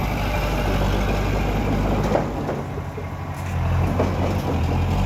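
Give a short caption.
Small Komatsu crawler bulldozer's diesel engine running under load as it pushes stone fill, its pitch shifting up and down as the load changes.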